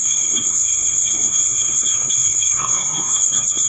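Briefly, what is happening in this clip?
Night chorus of crickets: a steady high-pitched trill.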